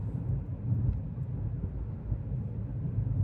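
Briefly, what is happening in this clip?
Road and engine noise heard inside a moving car: a steady low rumble that swells a little now and then, with a few faint ticks.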